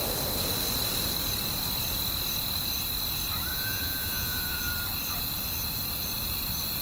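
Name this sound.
ambience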